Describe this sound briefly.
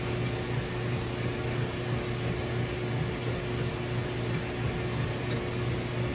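KitchenAid washing machine running a small load of towels.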